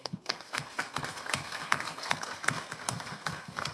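Audience applause: a few scattered claps at first, swelling about half a second in into steady clapping by many hands.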